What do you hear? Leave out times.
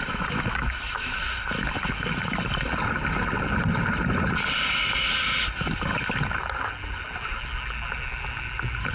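Scuba diver's regulator breathing underwater.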